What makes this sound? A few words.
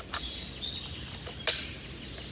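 air rifle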